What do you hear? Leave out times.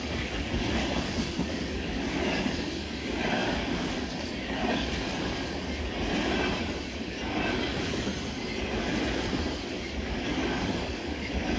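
Empty ethanol tank cars of a freight train rolling past close by: a steady rumble with a rhythmic clatter of wheels over the rail joints.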